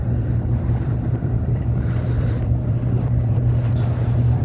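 Steady low electrical-mechanical hum with a faint rumble under it, the background drone of a small store.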